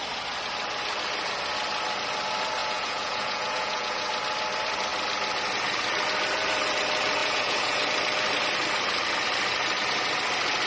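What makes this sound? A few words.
car engine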